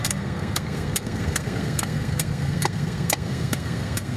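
Rapid, evenly spaced chops of a blade into a coconut, about two and a half a second, over the steady low hum of an idling engine.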